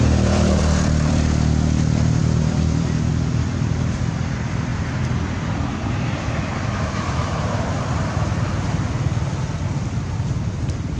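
A motor vehicle's engine passing: a low hum that swells to its loudest about half a second in, then fades into a steady road hiss.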